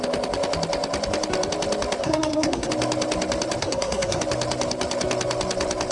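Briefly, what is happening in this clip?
Toy RC excavator's rock-breaker attachment hammering against a rock, a fast, even mechanical rattle.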